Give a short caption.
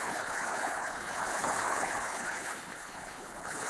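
Sea waves washing in.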